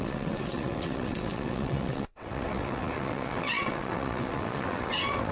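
Calico kitten meowing twice, two short calls about a second and a half apart.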